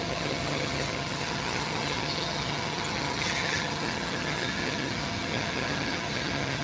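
Steady background hum of the surroundings, with a few faint steady tones and a low rumble that grows slightly stronger about four and a half seconds in.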